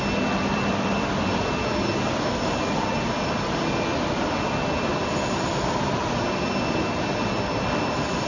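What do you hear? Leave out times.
Four-spindle CNC mortiser and tenoner running, a steady machine noise with faint steady whines from its spindles and drives.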